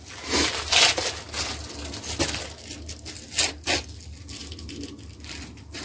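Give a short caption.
Scraping and rustling of plumbing parts being handled and fitted at a bathtub's overflow opening, with a few sharp clicks and knocks.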